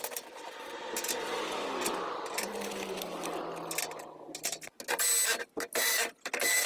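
Cordless drill-driver running in short half-second bursts, several in a row from about four and a half seconds in, driving the Torx bolts back into the lid of an electric-car battery pack casing; before that, faint clicks and handling of the bolts and lid.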